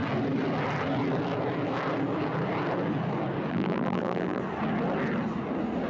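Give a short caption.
Saab JAS 39 Gripen fighter's single Volvo RM12 turbofan, loud jet noise from the aircraft flying a display manoeuvre overhead.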